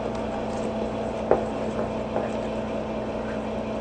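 A spatula stirring flour batter in a stainless steel bowl, with soft scraping and a couple of light knocks against the bowl, the sharpest about one and a half seconds in, over a steady low hum.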